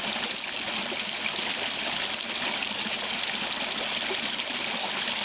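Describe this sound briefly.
Water rushing and splashing steadily over a small creek waterfall.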